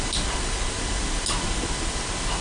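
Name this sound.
computer mouse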